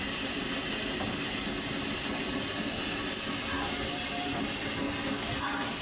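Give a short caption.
Beyer Peacock 2-4-0 tank steam locomotive hissing steam as it moves off.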